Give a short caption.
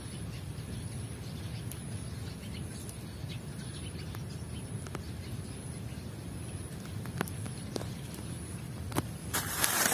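Outdoor pond-side ambience with a steady low rumble and a few light clicks.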